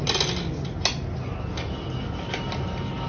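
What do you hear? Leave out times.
A few scattered light clicks and knocks of wooden toy pieces as a baby monkey handles a wooden activity cube.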